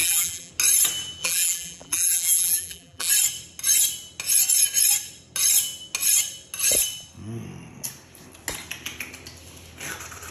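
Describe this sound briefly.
Kitchen knife being sharpened on a honing steel.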